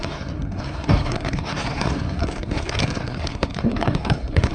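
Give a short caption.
Plastic courier mailer bag crinkling and rustling as it is handled, with a few sharp crackles.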